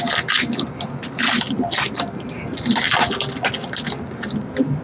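A stack of glossy football trading cards handled by hand, cards sliding and snapping against each other as they are flipped through: a run of short, crisp swishes, the sharpest about three seconds in.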